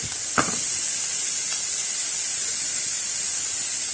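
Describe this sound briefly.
Sliced buah kepayang (Pangium edule seeds) frying in oil in an aluminium wok, a steady sizzle with a few faint clicks.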